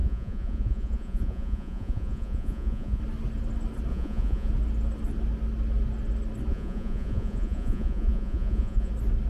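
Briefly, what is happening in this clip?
Steady low rumble inside the cab of an Isuzu Traviz truck driving slowly through flood water.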